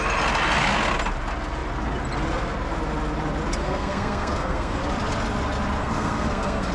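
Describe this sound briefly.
Universal U650 tractor's four-cylinder diesel engine running steadily, its pitch drifting slightly up and down.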